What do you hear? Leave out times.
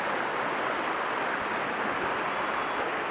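Shallow mountain stream rushing steadily over rocks and small cascades.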